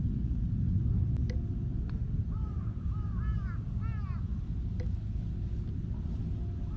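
Steady low outdoor rumble, with a bird calling in a quick run of short rising-and-falling notes near the middle and again briefly near the end, and a few light clicks.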